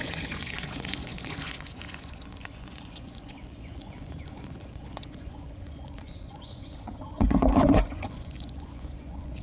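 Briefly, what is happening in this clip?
Water pouring from a tin can punched with holes, trickling and spattering onto the soil of a seedling bed in two longer spells.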